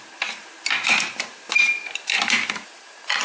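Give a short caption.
Large plastic building bricks being handled and pressed together: irregular sharp clicks and clacks, with a couple of longer clattering stretches.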